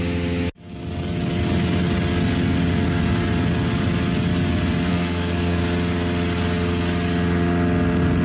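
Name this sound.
engine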